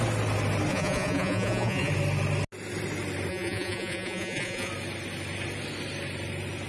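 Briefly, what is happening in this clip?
Diesel farm tractor engine running under load, growing louder as it comes close, its pitch rising and falling briefly a little before the sound cuts off abruptly. After the cut it runs on more faintly and steadily while the tipper trailer unloads soil.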